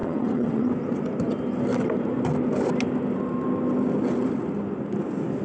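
Steady low rumble with a faint constant hum, broken by a few light knocks and clicks about half a second, one and a half and two and a half seconds in.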